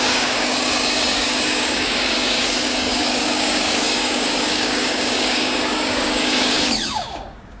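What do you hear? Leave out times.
Pressure washer running steadily while spraying foam through a foam cannon, a motor hum and spray hiss that waver in pitch.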